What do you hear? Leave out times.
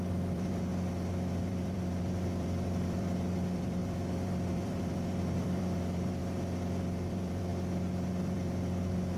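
Single-engine propeller aircraft's engine and propeller running steadily in flight, a constant droning hum heard inside the cockpit.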